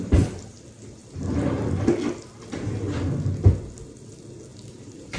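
Kitchen noise: several bursts of hissing with short gaps, a couple of sharp knocks, and a door clicking shut about five seconds in.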